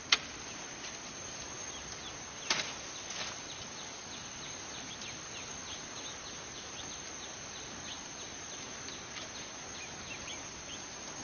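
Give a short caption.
A steady, high-pitched insect drone.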